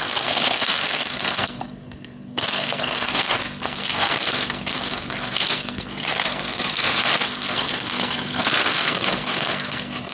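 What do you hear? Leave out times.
Paper sandwich wrapper crinkling and rustling as a sub roll is handled and unwrapped.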